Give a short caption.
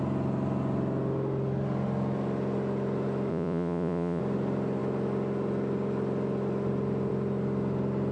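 Ryan Navion's six-cylinder piston engine and propeller droning steadily at climb power, heard from inside the cabin.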